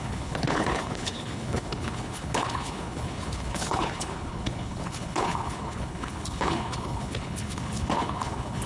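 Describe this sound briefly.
Tennis rally.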